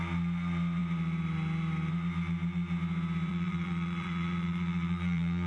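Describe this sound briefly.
Electric motors and propellers of a radio-controlled BoxCopter multirotor running at a steady hum with a slight waver as the craft moves across the water.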